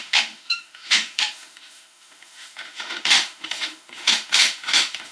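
A run of sharp clicks and knocks as a clock mainspring barrel is handled and fitted into a homemade plywood mainspring winder, with a short pause partway through.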